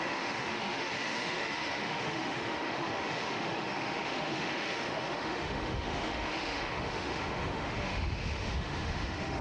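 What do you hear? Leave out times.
AH-64D Apache attack helicopter in flight: the steady whine of its twin turboshaft engines and the rush of its rotor.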